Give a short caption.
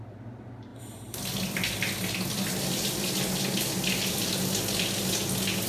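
A faint low hum.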